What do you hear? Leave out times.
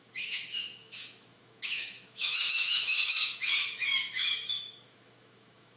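A bird squawking in repeated rough, high-pitched bouts.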